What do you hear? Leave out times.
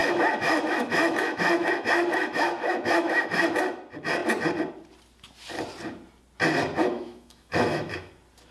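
Japanese pull saw cutting a tenon shoulder in dense wenge.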